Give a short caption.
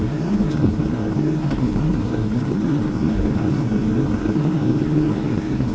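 Boeing 737-400's CFM56-3 turbofan engines at low taxi power, heard inside the cabin as a steady hum with several steady low tones.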